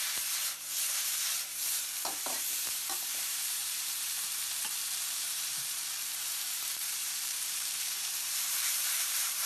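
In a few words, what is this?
stir-frying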